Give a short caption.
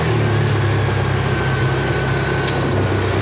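Yamaha Rhino 450 UTV's single-cylinder engine running under way, heard from the seat.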